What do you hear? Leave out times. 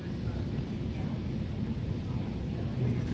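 Steady low rumble of a Class 345 Aventra electric train standing at an underground platform with its equipment running, just before it pulls away.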